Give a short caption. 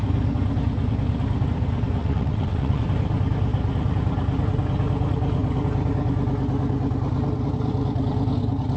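Classic Chevy pickup trucks' engines running as the trucks roll past at low speed.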